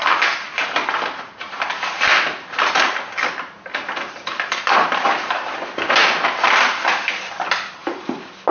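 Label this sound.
envelope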